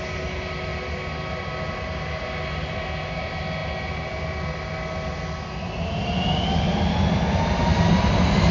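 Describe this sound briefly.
Airbus A321-231's twin IAE V2500 turbofans whining steadily at low power, several held tones over a low rumble.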